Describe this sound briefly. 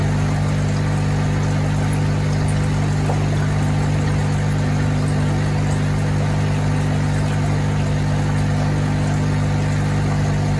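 Aquarium air pump or filter running with a steady low hum, with faint bubbling water from the tank's aeration.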